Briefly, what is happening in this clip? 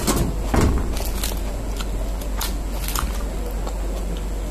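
Chewing of mouthfuls of crisp raw salad leaves, lettuce and cabbage crunching, with scattered sharp clicks.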